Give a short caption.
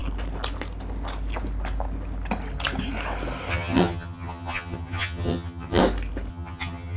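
Close-miked eating of rice and chicken curry by hand: wet chewing, lip smacking and the squish of fingers in the rice, over a steady low hum.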